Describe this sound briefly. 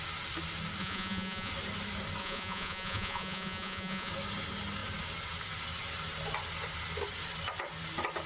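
Chopped onions frying in hot oil in a stainless steel kadhai, sizzling steadily over a low hum, while they are browned with a little salt.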